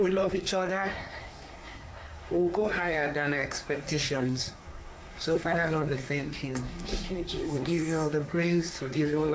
FUgE, Hamm, Germany - Give thanks for a successful meeting....
We are with many women in the small upstairs meeting room at FUgE. Yes-Afrika e.V. invited for its first Women’s Forum. The event was organized by Yes-Afrika members Yvonne, Glory and Claudia. We celebrated the day in a full house, with lively participation of women from the community, and our table of refreshment was overflowing with food all the women had brought along to share. The idea of the event was to introduce Yes-Afrika, and ourselves as women members of the club, to whom the women from the community can come with their questions, ideas, needs and projects. We made audio recordings of our opening and closing prayers and songs, and of the feedback from the women…
Find all recordings from the event here: